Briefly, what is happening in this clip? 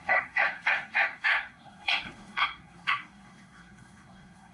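A boy blowing a diaphragm turkey mouth call, making a run of hen-turkey yelps.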